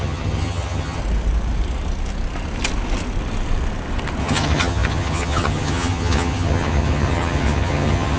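Bicycle being ridden along a bike lane with the handheld camera's microphone on board: a steady low rumble of wind and tyre noise, with scattered light clicks and rattles.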